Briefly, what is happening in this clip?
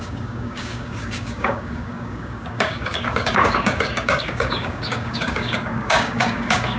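A utensil stirring a thick, creamy mixture in a large plastic mixing bowl.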